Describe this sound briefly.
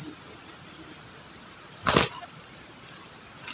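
Steady high-pitched insect drone of crickets or cicadas.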